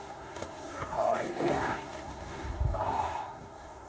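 A man grunting with effort as he lowers himself onto a hanging stick seat, the grunt coming about a second in. A soft low thump follows near three seconds in as he settles onto the seat.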